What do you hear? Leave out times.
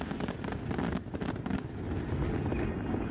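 Aerial firework shells bursting in quick succession: a dense run of sharp bangs and crackles over a steady low rumble.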